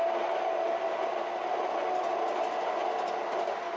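An MTH Proto-Sound 3 O-gauge model streetcar running on a loop of three-rail track: a steady hum with a few light clicks.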